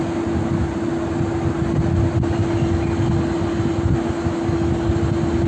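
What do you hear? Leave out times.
A steady low hum over faint room noise, with a few faint soft taps.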